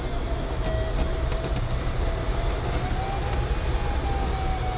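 Steady rush of air around a DG505 glider's cockpit canopy, with a low rumble, and over it the variometer's continuous audio tone, its pitch drifting slowly down, then up, then down again as the climb or sink rate changes.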